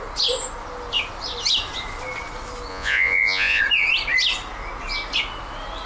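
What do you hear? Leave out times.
Wild birds chirping and calling, with many short high-pitched calls scattered throughout.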